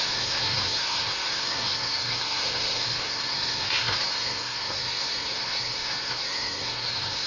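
Steady mechanical whirring hiss over a low hum, easing off slightly, with a single sharp click about three and a half seconds in.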